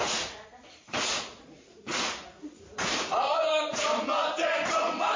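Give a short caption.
Group of men performing a haka.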